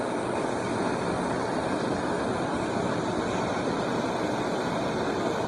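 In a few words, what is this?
butane torch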